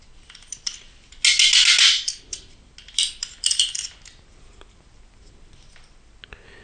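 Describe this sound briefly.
Hard plastic parts of a GoPro suction cup mount clicking and rattling as they are handled and fitted together.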